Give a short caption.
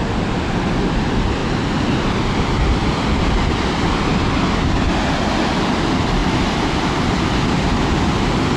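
Steady rushing noise of a large waterfall, Tortum Waterfall's water pouring down its rock face.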